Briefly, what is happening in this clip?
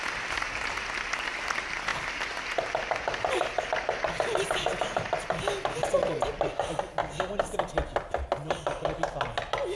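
Audience applause.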